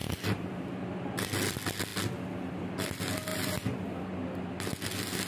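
Stick (arc) welding: the electrode's arc crackling and sizzling, rising into louder spurts about a second long every second and a half, over a steady low hum.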